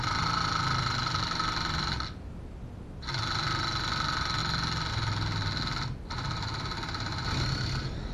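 Cordless impact gun running three times, a steady high motor whine of two to three seconds each with short breaks between, as bolts on top of a Mercury V8 outboard are driven.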